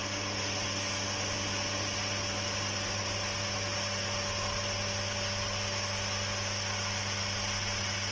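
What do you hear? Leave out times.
Toom garden pump (automatic house-water pump) running steadily under load: an even electric-motor hum with a steady hiss over it. The owner takes the pump's odd buzzing noise for a sign that the sprinkler lets too little water through.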